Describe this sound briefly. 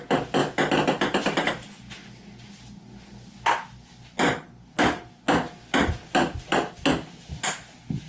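Table tennis ball bouncing on a hard surface: sharp pings that come faster and faster until they run into a short rattle as the ball settles.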